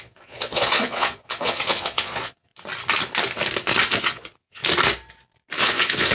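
A wooden popsicle stick scraping and clacking against a stainless steel bowl in several short bursts of rapid clicking, stirring a chunky mix of glitter glue and shaving cream for slime.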